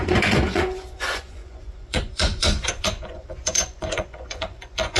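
Sharp metal clicks and knocks as a hammer and a repaired cast-aluminium telescope part are handled against a steel bench vise. A dense rattling cluster comes in the first second, then a dozen or so separate taps.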